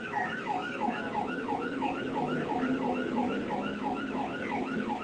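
Police siren on yelp, its pitch sweeping up and down about four times a second, over steady engine and road noise from the moving cruiser.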